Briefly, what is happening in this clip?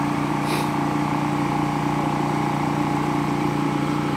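Water pump motor running with a steady hum, pumping water up into the rooftop plastic drums while they fill.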